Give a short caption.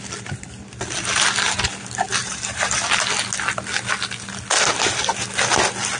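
Bubble wrap and clear plastic packaging crinkling and rustling as they are handled and pulled apart.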